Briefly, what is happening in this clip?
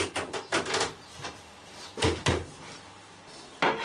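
Hand plane taking shavings off a wooden board, stroke after stroke.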